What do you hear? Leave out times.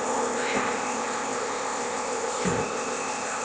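Electric motor with a mechanical speed variator and worm reduction gearbox, fed by a frequency inverter and driving a belt conveyor, running at a steady speed: an even hum and whine with several constant tones.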